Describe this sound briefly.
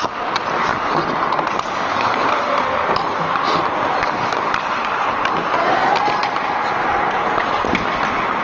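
Ice hockey skate blades scraping and carving on the ice, a steady hiss, with many scattered sharp clicks and knocks throughout.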